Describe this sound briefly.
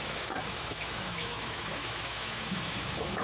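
Egg, meat and sauce sizzling in a hot wok over a gas flame, with a couple of sharp metal knocks.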